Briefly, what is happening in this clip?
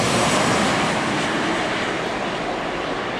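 Jet airliner flying low overhead.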